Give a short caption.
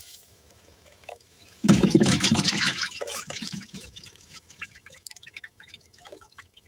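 Water splashing and dripping as a mesh fish trap is lifted out and handled.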